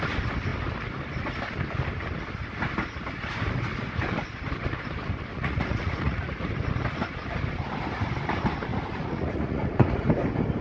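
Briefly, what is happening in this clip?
Passenger train running along the track, with a steady rumble and the clickety-clack of wheels over rail joints.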